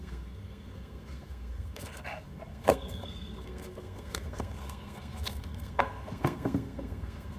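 A cardboard product box and its insert tray being handled by hand: scattered taps, rustles and scrapes, with one sharp knock about two and a half seconds in and a few more clicks near the end, over a steady low rumble.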